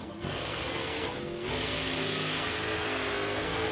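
Lifted mud-bog truck's engine revving hard as it churns through a mud pit, the revs dipping briefly just after the start and again about one and a half seconds in, then climbing and holding high.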